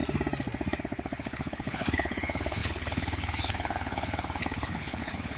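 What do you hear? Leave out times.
Small motorcycle engine running as the bike rides away.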